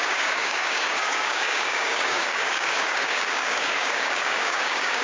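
Large audience applauding steadily after an orchestra performance.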